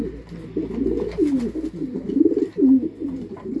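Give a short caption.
Racing pigeons cooing over and over, low calls that swoop in pitch, with faint clicks of beaks pecking grain from a wooden feeder trough.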